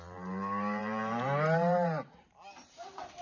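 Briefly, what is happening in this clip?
Cattle bawling: several drawn-out calls that rise and fall in pitch.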